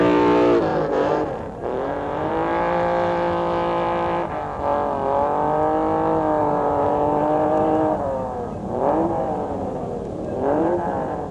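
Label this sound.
engine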